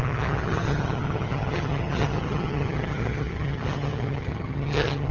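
Two-wheeler engine running steadily while the bike rides along a dirt track.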